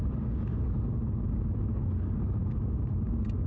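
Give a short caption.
Loud, steady low rumble of a car's engine and tyres heard from inside the cabin while driving at road speed.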